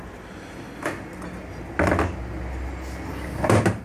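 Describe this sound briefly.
Knocks and clatter of a removed diesel fuel pump's metal housing being handled and set down on a concrete floor: about ten sharp knocks at irregular intervals, several in quick clusters.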